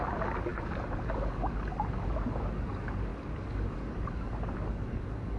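Shallow water sloshing, with scattered small splashes and drips, as a fishing drag net is worked through the water. A low rumble runs underneath.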